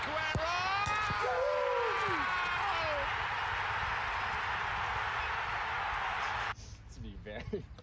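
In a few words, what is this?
football kick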